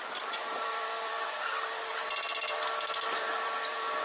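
Rapid metallic clicking from scaffolding parts being handled during dismantling, sped up with the time lapse. A fast run of about eight clicks comes about two seconds in and a shorter run follows a moment later, over a faint steady hum.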